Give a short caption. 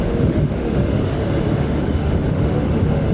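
CFMOTO 800MT Explore's 799 cc parallel-twin engine (KTM 790-derived) running steadily at cruising speed, under a constant rush of wind and road noise while the bike is ridden.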